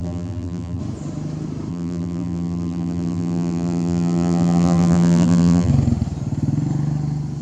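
A motor vehicle engine running steadily, growing louder to a peak a little past halfway, then fading away, as a vehicle passing by does.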